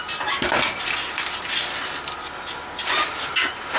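Ears of fresh corn in the husk being handled, with rustling husks and a few sharp clicks, the loudest about a second in and near the end.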